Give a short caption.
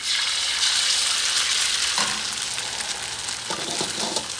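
Flaked mackerel and eggs sizzling in a hot steel wok, stirred and scraped with a metal spatula.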